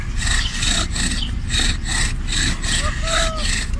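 Bow drill: a wooden spindle turning back and forth in a wooden hearth board as the bow is sawn, making a faint rhythmic friction rasp at about three to four strokes a second. This is friction heat building toward an ember, close to producing one.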